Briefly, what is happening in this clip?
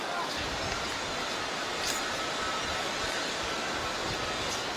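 Wheelchair rolling over the metal slat deck of a suspension bridge: a steady rolling noise.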